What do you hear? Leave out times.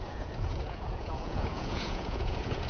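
Steady rush of wind buffeting the microphone while riding a cyclocross bike over packed snow, with a low rumble of the tyres rolling on the snow underneath.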